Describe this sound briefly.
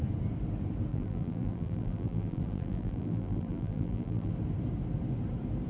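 Boeing 737's CFM56 turbofan engines running at takeoff power, heard from inside the cabin over the wing as the jet lifts off and climbs.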